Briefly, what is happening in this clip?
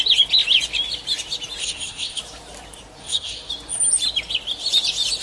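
A feeding flock of California quail chattering with rapid, soft chips and calls, and a few short, high squeaks from time to time.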